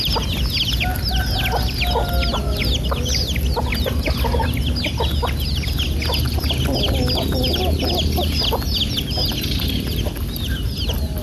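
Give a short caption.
A flock of chickens clucking, with short calls scattered throughout over a dense patter of quick high ticks and a steady low hum.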